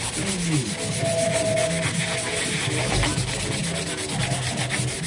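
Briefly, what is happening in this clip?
Medium-grit abrasive sponge pad rubbed by hand in quick back-and-forth strokes over a wet slate clock case, a steady scratchy rasp as the old black finish is sanded off down to the bare slate.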